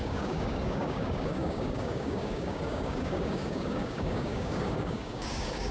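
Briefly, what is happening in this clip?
Wind buffeting the microphone over surf and choppy sea water, a steady, loud rushing noise.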